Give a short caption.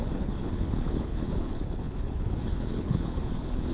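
Mondial RX3i Evo's single-cylinder engine cruising at highway speed under heavy wind rush on the microphone.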